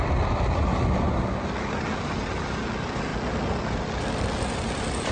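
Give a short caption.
Wind rushing over the microphone and road noise from a motor scooter on the move, steady throughout.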